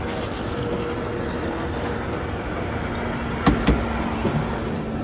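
Floor scrubber machine running: a steady hum over a constant noisy hiss, with two sharp knocks close together about two-thirds of the way in and one more near the end.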